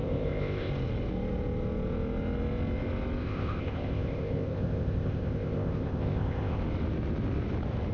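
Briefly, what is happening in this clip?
Yamaha MT-07's parallel-twin engine running while the bike is under way, with wind on the microphone.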